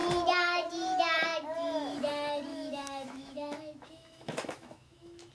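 A young girl singing a held, wavering tune that fades out about three and a half seconds in, followed by a short knock.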